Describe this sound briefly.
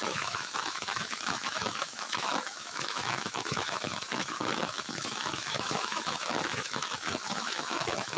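Footsteps on a wet, muddy dirt track and the rustling of weeds brushing against the legs as someone walks, a continuous irregular crunching and swishing.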